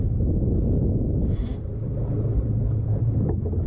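Steady low rumble of an outboard motor pushing a small boat at slow trolling speed, mixed with wind on the microphone. Two short hissing rushes of water come in the first two seconds, and a couple of light knocks near the end.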